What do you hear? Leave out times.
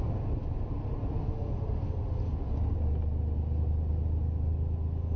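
Triumph GT6 Mk2's two-litre straight-six engine pulling uphill, its pitch climbing slowly for most of the stretch.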